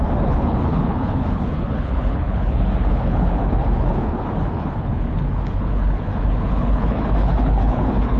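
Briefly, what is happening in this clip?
Street traffic: cars passing one after another, each swelling and fading, over a steady low rumble.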